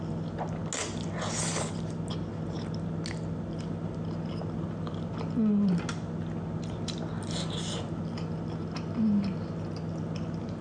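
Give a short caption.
Close-up mouth sounds of eating creamy shrimp linguine alfredo: chewing and wet lip smacks as forkfuls of noodles are taken in.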